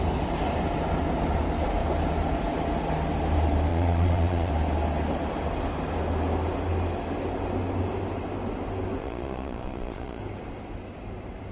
Escher Wyss, Zürich, Sound and the City - Sound and the City #27
Schizophone Vielfalt widersprüchlicher Klänge: Tram, Zug, Flugzeug, Autos, Brunnen, Grillen... Der Ort zwischen Schrebergärten, Fragmenten des geplanten Parks, einer ins Nirgendwo führenden Fussgängerbrücke und Baustellen ist um diese Zeit menschenleer. Ein tiefer, elektrisch gefärbter Drone ist nicht ortbar, teilweise vielleicht von der vielbefahrenen Pfingstweidstrasse stammend. Grillen sowie ein isoliet dastehender Brunnen werden vom Fade-in und Fade-out eines Zuges (links), eines Trams (rechts) sowie eines Flugzeugs (oben) maskiert.
Art and the City: Paul McCarthy (Apple Tree Boy Apple Tree Girl, 2010)